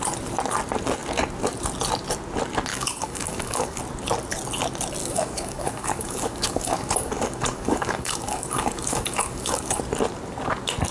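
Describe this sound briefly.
Close-miked chewing and biting of roast lamb on the bone: wet mouth clicks, smacks and occasional crunches in quick, irregular succession.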